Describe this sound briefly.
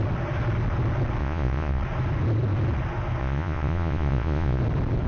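Steady low rumble of wind buffeting an outdoor nest-camera microphone, with no bird calls.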